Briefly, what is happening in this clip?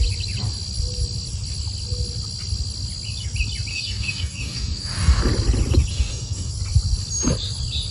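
Insects chirring in a steady, high-pitched, pulsing drone, with a low rumble underneath.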